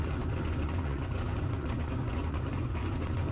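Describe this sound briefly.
Race car's V8 engine coming off the throttle and winding down at speed, with wind rush.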